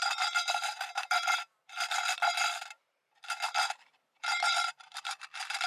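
Coins rattling in a tin can as a collection tin is shaken, in four bursts with short pauses between.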